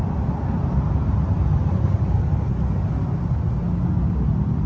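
Wahl Magic Clip cordless hair clipper running steadily while cutting a fade into short hair at the side of the head.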